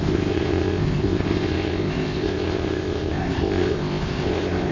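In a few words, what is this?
dirt bike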